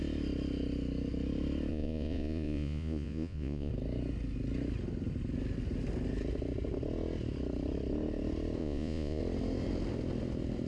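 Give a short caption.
Dirt bike engine running steadily on the trail, its revs shifting up and down, with scattered knocks and rattles from the bike over rough ground.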